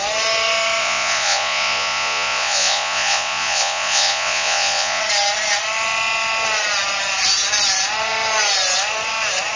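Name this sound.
pet trimmer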